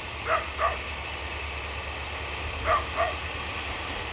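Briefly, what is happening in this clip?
A dog barking: a quick run of about six barks.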